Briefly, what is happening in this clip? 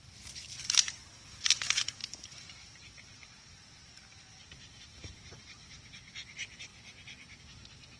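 Siberian husky puppy panting quietly.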